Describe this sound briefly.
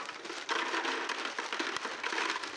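Dry short-tube macaroni poured from a crinkling plastic packet into a plastic jar: a dense rattle of pasta pieces landing on plastic.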